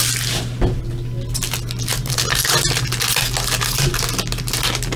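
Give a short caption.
Foil trading-card pack wrappers being torn open and crinkled by hand, in repeated bursts of rustling with a few sharp clicks, over a low steady hum.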